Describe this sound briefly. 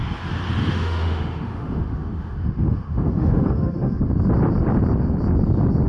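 Wind buffeting a phone's microphone while it moves along a street.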